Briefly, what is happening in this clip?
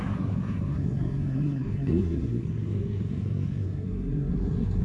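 Yamaha FZ6 Fazer S2's 600 cc inline-four engine running through a Scorpion oval slip-on exhaust.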